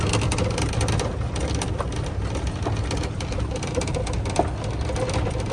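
Ride in an open-sided golf cart: the cart's steady running rumble with wind buffeting the microphone and a crackling hiss, plus a faint steady whine.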